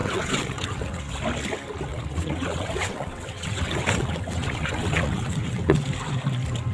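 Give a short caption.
Water splashing and rushing along the bamboo outrigger float of a moving boat, with wind on the microphone.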